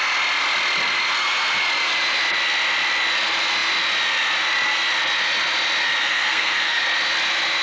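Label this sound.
power tool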